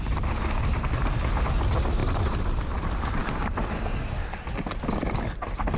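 Wind rushing over a helmet-mounted action camera's microphone with the rattle and clatter of a downhill mountain bike running fast over loose rocks and gravel, many small knocks from the bike and trail.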